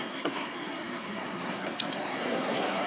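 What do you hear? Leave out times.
People chewing food close to the microphone.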